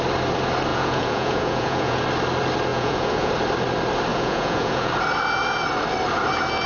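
Cessna 172P's four-cylinder Lycoming engine and propeller running at low power, heard inside the cabin with heavy rushing air noise. Near the end a steady high-pitched tone sounds twice, each time for under a second.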